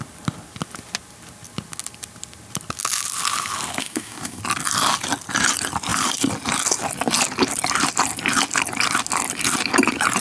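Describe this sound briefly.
Close-miked biting and chewing of a macaron with a caramelized sugar top.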